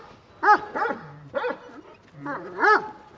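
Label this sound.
dog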